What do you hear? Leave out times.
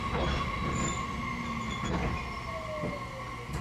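Interior running sound of an 813 series electric multiple unit slowing down: rumble and motor whine that slide downward in pitch and fade.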